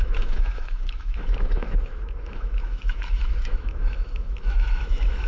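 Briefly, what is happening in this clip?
Water splashing and sloshing around a surfboard as it is paddled out across open sea, in irregular surges. Wind buffets the microphone with a low rumble throughout.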